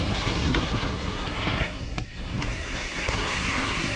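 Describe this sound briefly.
Wind noise on a GoPro microphone with mountain bike tyres rolling on a dirt trail during a fast descent.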